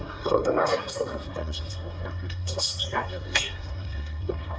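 Hand tools clinking and tapping on metal in a few scattered sharp ticks, with a low steady hum underneath.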